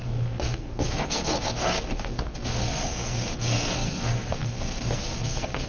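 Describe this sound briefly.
Sock-covered hobby covering iron rubbing back and forth over a vinyl decal on a foam RC airplane wing, heating the adhesive so the decal sticks again, with a steady low hum underneath.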